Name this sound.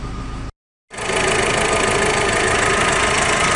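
car engine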